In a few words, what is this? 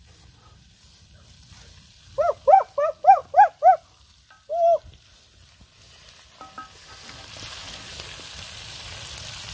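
frying food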